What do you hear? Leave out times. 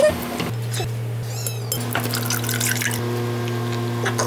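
Coffee poured from a small glass pitcher into a tall glass of soy milk, with a few light glass clinks, over a steady low hum.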